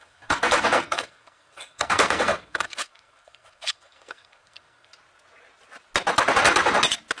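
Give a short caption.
A steel punch struck against a worn bushing inside a metal starter/generator end housing to work it out. Sharp metal clicks and taps come first.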